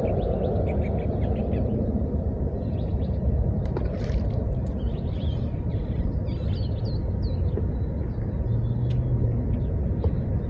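Steady low outdoor rumble with small birds chirping throughout in quick, short calls.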